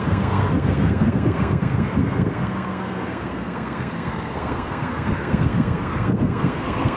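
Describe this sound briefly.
A car running loud, with wind noise on the microphone.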